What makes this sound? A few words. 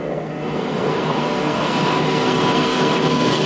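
motorboat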